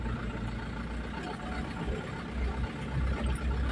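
Truck engine running steadily at low revs as the vehicle creeps along a rough road, a continuous deep hum.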